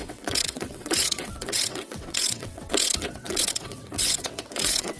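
Ratchet wrench on a socket extension clicking in short runs, one on each back-and-forth stroke of the handle, about one and a half strokes a second, as a fender mounting bolt is undone.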